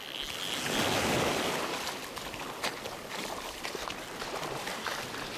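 Small surf washing up on a sandy beach, one wash swelling about half a second in and then easing off, with wind on the microphone and scattered faint clicks.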